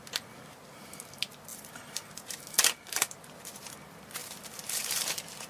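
Clear plastic shrink-wrap being torn and pulled off a deck of game cards, crinkling and crackling in short spells. The loudest rips come a little over two and a half seconds in, with a longer stretch of crinkling around five to six seconds.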